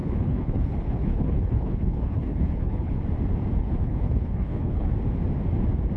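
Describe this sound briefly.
Steady wind rumble on the microphone and road noise from an Alfa Romeo 33 driving along an open road, with no change in engine speed.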